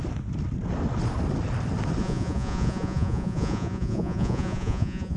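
Strong wind buffeting the microphone of an action camera carried by a skier on the move: a loud, continuous, gusting low rumble.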